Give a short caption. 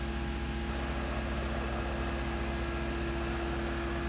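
Fire appliance engines and pumps running steadily, a constant hum with a few held tones over a low rumble.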